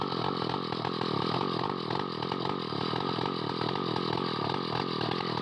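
Large two-stroke chainsaw running steadily under load, its bar cutting into the thick trunk of a medang tree.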